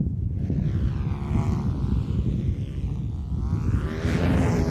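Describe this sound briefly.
Wind buffeting the microphone with a steady low rumble. Behind it a propeller-driven light aircraft drones overhead, its tone shifting and sweeping as it passes.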